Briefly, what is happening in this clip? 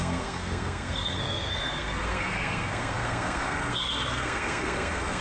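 Steady city road traffic.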